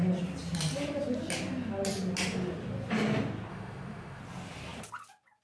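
Indistinct voices talking in the room, with a few sharp knocks of a knife chopping raw chicken on a stone countertop. The sound cuts off abruptly near the end.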